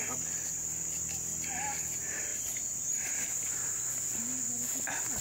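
Steady, high-pitched drone of insects in tropical forest, with faint distant calls or voices under it and one short sharp tap about four and a half seconds in.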